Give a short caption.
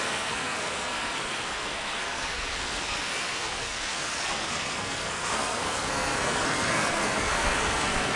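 Ocean surf breaking on a rocky shore.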